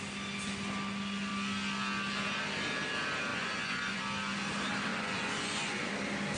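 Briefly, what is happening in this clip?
Automatic sawmill processing line running, with a steady motor hum and machine noise from the conveyors and saw units.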